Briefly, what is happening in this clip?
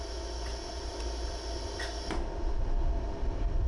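LaserStar jewelry laser welder running with a steady fan hum, broken by a few single sharp clicks of laser pulses as 14K gold welding wire is fused into the seam of a ring.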